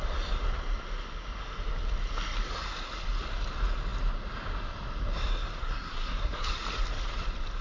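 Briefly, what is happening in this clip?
Wind buffeting an action camera's microphone at water level, over the wash of small breaking waves and water sloshing against a surfboard.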